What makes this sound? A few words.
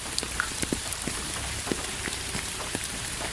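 rain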